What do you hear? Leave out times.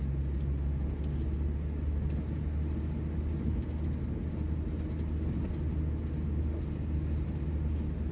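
Car engine and road rumble heard from inside the cabin while driving.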